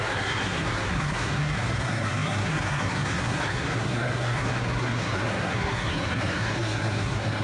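Steady street traffic noise, a continuous low hum of vehicles running.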